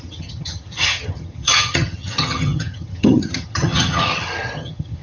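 A metal spoon scraping rice out of an aluminium pressure cooker and knocking against it and steel plates, with several sharp clinks, the loudest about three seconds in.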